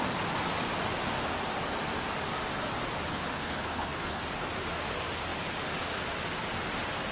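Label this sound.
rain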